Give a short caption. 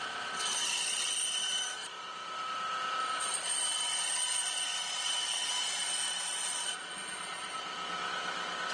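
9-inch benchtop band saw running and cutting a curve in a wooden board: a steady motor hum, with the hiss of the blade in the wood coming and going in several separate cuts as the board is fed and turned.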